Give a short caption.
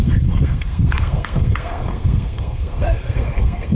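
Outdoor baseball-game ambience: a steady low rumble under distant shouting voices of players.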